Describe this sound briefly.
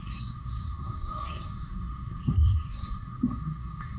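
Small birds chirping in short calls over a low rumble of wind and handling noise.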